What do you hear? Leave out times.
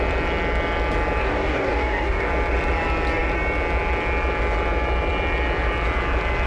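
O scale model train heard from on board, its wheels rolling with a steady rumble and rattle on three-rail track.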